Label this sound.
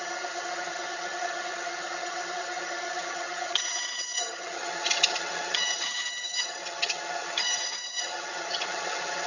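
band saw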